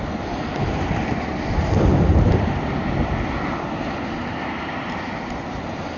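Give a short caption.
Steam locomotive, S&DJR 7F 2-8-0 No. 53808, running in toward the station, its sound mixed with blustery wind buffeting the microphone.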